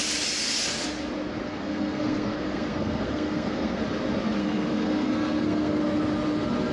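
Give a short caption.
ZSSK class 361 electric locomotive rolling slowly into the station hauling passenger coaches, with a steady hum and rail rumble that grows louder as it draws near.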